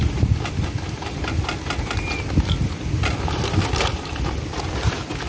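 Opened plastic snack bag of corn snacks being handled: dense crinkling and rattling over a low rumble, with a couple of sharper crackles about three and three and a half seconds in.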